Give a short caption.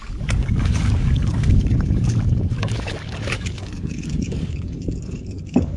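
Hooked fish thrashing and splashing at the surface right beside a kayak, with low wind rumble on the microphone.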